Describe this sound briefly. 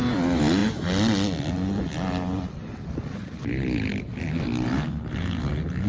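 Motocross bike engine revving hard, its pitch rising and falling over and over as the rider accelerates, shifts and backs off through the sand.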